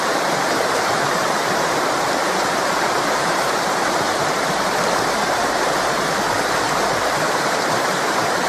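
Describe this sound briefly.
Steady rushing of falling water from a waterfall.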